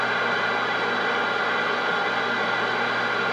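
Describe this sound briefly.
Steady static hiss from a Galaxy CB radio's receiver while the operator is off the mic.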